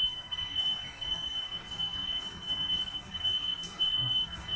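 Warning buzzer of an HT-700 hydrogen engine carbon cleaner giving a continuous high-pitched beep that pulses rapidly, over a low hum. It is the machine's alarm for running unfilled: there is no water or potassium electrolyte in it.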